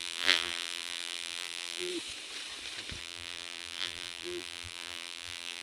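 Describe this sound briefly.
Soft knocks and scrapes of digging in soil.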